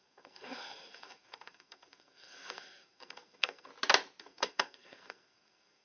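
Small hard clicks and taps of a 1/18-scale toy helicopter model being handled, its cockpit canopy being lifted off, with soft rustling between them. The sharpest clicks come about four seconds in, followed by a short quiet spell near the end.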